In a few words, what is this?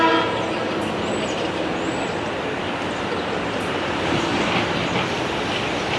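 train horn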